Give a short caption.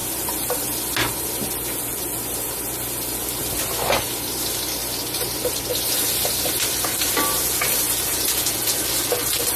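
Onion sizzling in hot olive oil in a ceramic nonstick skillet: a steady frying hiss, with a few sharp taps and clicks as pieces are added and stirred with a wooden spoon.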